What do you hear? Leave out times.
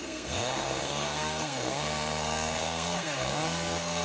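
Two-stroke chainsaw cutting through timber under load.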